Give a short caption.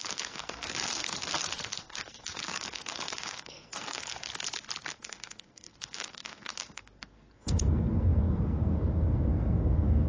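Paper bakery bag and pastry wrapping crinkling and rustling as pastries are handled and unwrapped, with short pauses.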